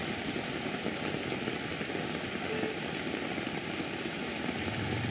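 Steady rushing noise of a river in full flood, with rain, filling the whole range from low to high. A low hum joins about four and a half seconds in.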